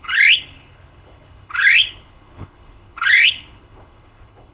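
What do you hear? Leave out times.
Red-whiskered bulbul calling.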